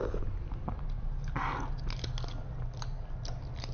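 Close-up eating of boiled eggs: a short sucking sound and chewing at the egg, with many small crackling clicks of eggshell being cracked and picked off by fingernails.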